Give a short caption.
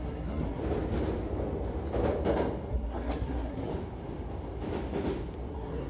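Hankyu Kyoto Line train heard from inside the car while running: a steady low rumble of wheels on rail, with scattered clacks of the wheels over rail joints.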